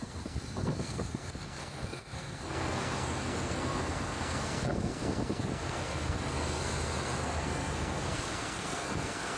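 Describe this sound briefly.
Loud, steady rush of wind on the microphone over a low droning machinery hum, with a few brief sharp thumps.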